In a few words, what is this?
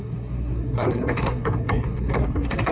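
wiring plug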